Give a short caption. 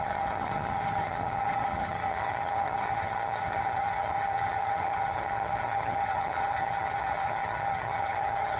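Milling machine running steadily in its low speed range through direct gears.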